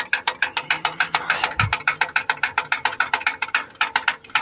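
Rapid, even ratchet clicking, about eight clicks a second, as a ratchet spanner is worked on a tight bleed screw of a tractor's diesel fuel filter while air is bled from the fuel system.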